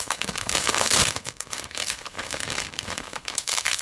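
A small clear plastic bag crinkling as fingers pull it open: a dense run of crackles, loudest for about the first second, then lighter crinkling.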